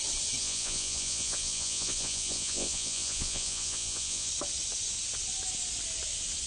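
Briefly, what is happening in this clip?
A steady, high-pitched chorus of insects that never lets up. Light clicks and knocks are scattered through it.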